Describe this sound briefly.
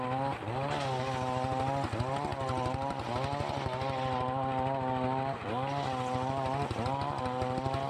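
Engine-driven saw cutting wood.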